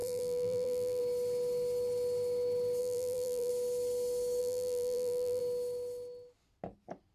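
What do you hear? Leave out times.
A workshop machine's electric motor starting up: a low rumble.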